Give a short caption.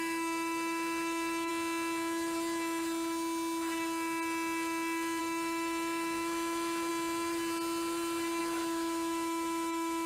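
Radio-controlled model airplane's motor and propeller, picked up by a camera on board.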